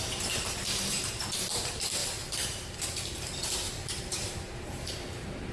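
Metal clogging taps on dancers' shoes clicking irregularly on a hard floor as the dancers shift and step their feet.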